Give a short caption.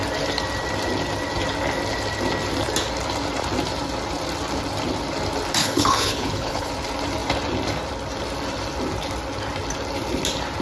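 Thick chicken gravy simmering in a pot, a steady bubbling hiss that slowly grows fainter as half-cooked rice is spooned over it. A handful of short taps from the serving spoon against the pot.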